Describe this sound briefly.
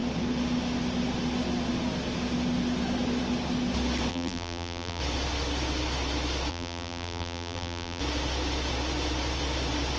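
Diesel railcar idling at a standstill, heard from inside the car as a steady engine hum with a constant low drone.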